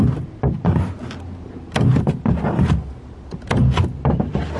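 Electric staple gun (tacker) firing repeatedly, stapling cardboard to wood: a series of sharp, irregularly spaced clacks, some with a short thud.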